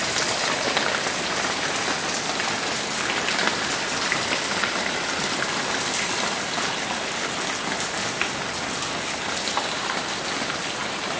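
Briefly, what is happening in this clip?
Heavy rain falling steadily.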